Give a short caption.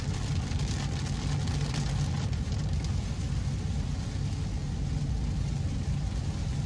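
Car driving in heavy rain, heard from inside the cabin.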